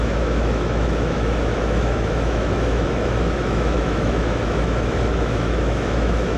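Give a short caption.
Outdoor central air-conditioning condensing unit running steadily: the condenser fan and compressor giving an even hum and rush, with a faint steady whine.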